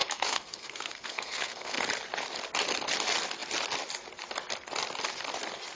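Folded paper amulets crinkling and crackling irregularly as hands unfold and handle the sheets.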